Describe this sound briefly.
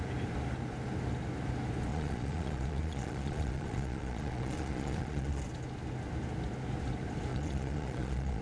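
Mercedes-Benz O-500RSD bus's diesel engine running steadily under way, with road noise, heard from inside the upper deck of the double-decker's cabin.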